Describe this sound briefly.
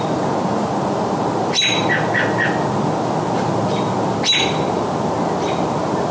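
American robin giving its distress call.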